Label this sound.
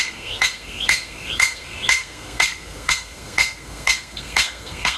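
post pounding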